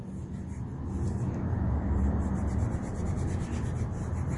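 Crayon scribbling back and forth on a sheet of paper, colouring in a shape, growing louder about a second in.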